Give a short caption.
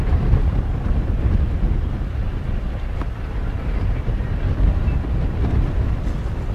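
Low, steady rumble of a taxiing jet airliner's engines, mixed with wind buffeting the microphone.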